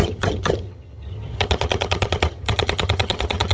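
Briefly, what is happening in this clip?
Automatic-weapon fire at a WWII battle re-enactment: about ten separate shots.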